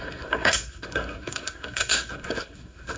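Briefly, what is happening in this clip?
A few scattered light clicks and taps as a socket-head screw with a washer is handled and started into a mount by hand.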